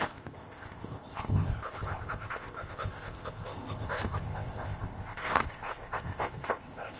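Dogs panting hard while moving around, with a sharp crack about five and a half seconds in.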